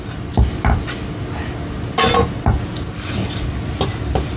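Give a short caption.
Scattered wooden knocks and clacks, about eight in all, as the wooden pieces of a baby gym frame (dowel crossbar and legs) are handled and fitted together.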